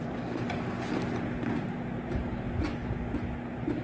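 A steady low hum with a few light clicks and taps, as from handling a meal's food container and utensils.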